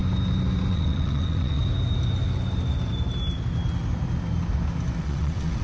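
Steady engine and road noise heard from inside the cab of a moving pickup truck, with a thin high whine that drifts slightly lower and fades out about three and a half seconds in. The sound cuts off abruptly near the end.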